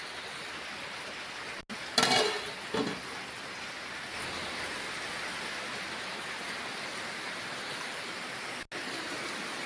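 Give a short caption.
Steady heavy rain.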